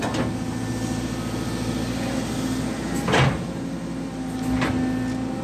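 Excavator engine and hydraulics running steadily, heard from inside the cab, swelling near the end as the arm is worked. Several sharp knocks are mixed in, the loudest about three and a half seconds in.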